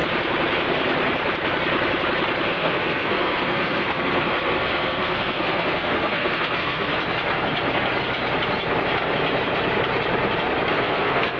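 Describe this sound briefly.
Welger WSA 350 small square baler at work baling hay behind a running tractor: a loud, steady mechanical clatter of the pick-up and baling mechanism over the tractor engine's drone.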